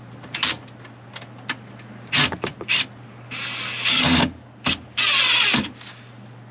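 A small handheld power tool runs in two short bursts of under a second each, about halfway through, with scattered clicks and knocks from handling refrigerant line.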